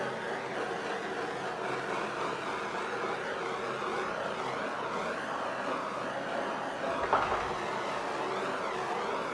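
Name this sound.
torch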